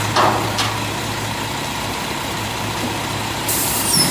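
Front-loader garbage truck's engine idling steadily, with a sharp clank about half a second in and a dull thump near the end.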